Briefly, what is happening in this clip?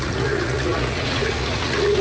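Aquarium water trickling and bubbling steadily, with an irregular gurgle over a constant low hum from the tank's equipment.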